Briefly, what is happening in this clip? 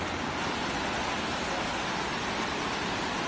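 Steady rushing of falling water from a tall waterfall, an even noise without pitch.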